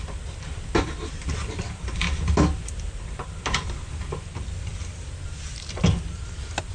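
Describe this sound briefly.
Scattered plastic clicks and knocks as a fuel pump and level-sender assembly is handled in the fuel tank opening.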